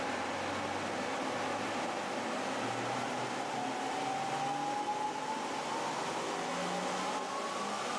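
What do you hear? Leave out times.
Samsung SL-45MC CNC turning centre's spindle running the empty chuck, its motor whine gliding up and down in pitch several times as the spindle speeds up and slows down, over a steady machine hum.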